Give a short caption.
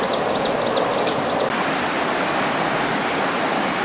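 Steady rush of a flowing stream.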